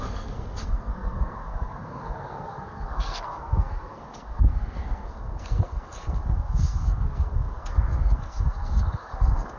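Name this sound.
throwing hammer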